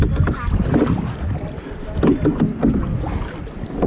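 Canoe paddles dipping and pulling through lake water, about five splashy strokes spaced roughly a second apart, over a steady low rumble of wind on the microphone.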